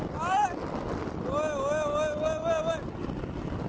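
Airflow rushing over the microphone of a powered paraglider (paramotor) in flight, with the engine running under it. A man gives a short rising call about half a second in, then a long wavering held 'oh' call in the middle.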